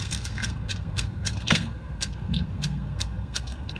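A run of light, sharp clicks and taps at an uneven pace, about fifteen in four seconds, the strongest a little under two seconds in, over a low steady room hum.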